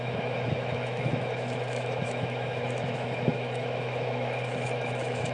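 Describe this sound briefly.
A steady machine hum with several fixed tones, unchanged throughout. A few soft ticks and rustles of paper card being handled and folded break through it now and then.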